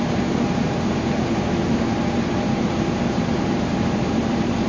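Crane engine running steadily while it holds a lifted steel tank ring in the air, a constant hum without speech.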